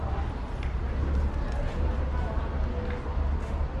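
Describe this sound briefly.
Voices of people talking in the background, not close enough to make out, over a steady low rumble, with a few faint clicks.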